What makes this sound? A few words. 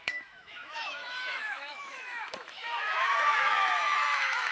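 baseball bat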